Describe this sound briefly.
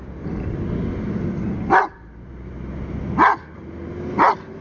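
Giant Schnauzer puppy barking at a life-size metal moose sculpture.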